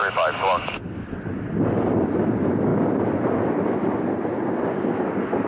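Twin-engine jet airliner on final approach: a steady rumble of its engines that swells about one and a half seconds in and holds.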